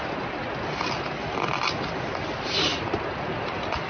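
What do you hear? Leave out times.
A Morakniv carbon-steel knife shaving a dry pear-wood fork blank in short slicing strokes.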